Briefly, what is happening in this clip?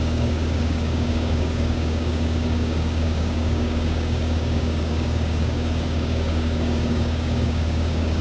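Single piston engine and propeller of a Van's RV light aircraft droning steadily in cruise, heard inside the cockpit with airflow noise over the canopy.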